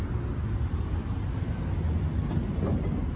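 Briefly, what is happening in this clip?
Road traffic: cars and pickup trucks driving over a railroad crossing, their engines and tyres rising and fading as each one passes.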